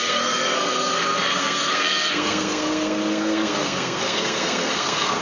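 Car engine running at speed with road noise, heard from inside the cabin; the engine note climbs slowly and changes pitch about two seconds in.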